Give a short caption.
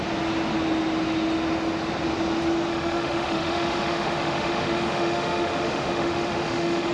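Taxiing jet airliners' engines running at idle. First a Boeing 737 gives a steady whine over a noisy rush.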